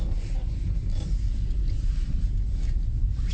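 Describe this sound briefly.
A car's low, steady rumble of engine and tyres, heard inside the cabin while it drives slowly over a rutted, slushy snow road, with scattered short knocks and clicks.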